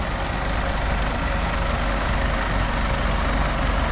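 Vehicle engines running steadily, with a low rumble: a pickup truck pulling a bus that is stuck in deep mud on a tow strap.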